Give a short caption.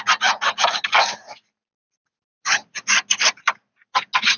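Soft nylon bristle brush scrubbed in rapid, scratchy strokes across the aluminum fins of a Lennox condensing unit's coil, knocking off matted grass and cottonwood debris. The strokes come in runs with a few brief pauses.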